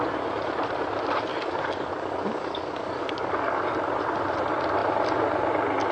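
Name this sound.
vehicle engine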